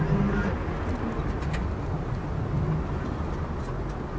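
A dove cooing in short low phrases, with a couple of light clicks from chainsaw parts being handled and screwed on.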